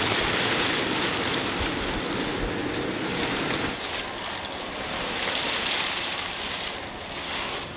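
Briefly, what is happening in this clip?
Thin, dry baked crackers clattering and rustling in a dense rush as they tumble along a conveyor and pour off a machine, over the steady running of factory machinery.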